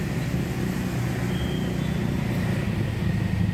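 Steady low rumble of road traffic along a city street, with a faint thin whine running through it and a brief high tone about one and a half seconds in.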